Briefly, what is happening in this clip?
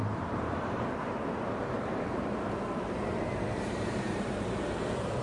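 Steady street traffic noise from passing cars.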